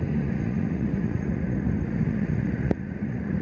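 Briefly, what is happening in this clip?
Medflight medical helicopter running on the ground, a steady turbine whine over the engine and rotor noise.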